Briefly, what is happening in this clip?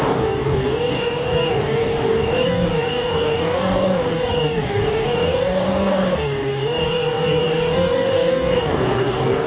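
FPV quadcopter's electric motors and propellers whining, heard from the onboard camera.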